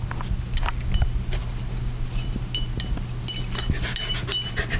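Small metal tags on a Boxer puppy's collar jingling in short clusters of clinks as it moves its head, with a few soft taps, over a steady low hum.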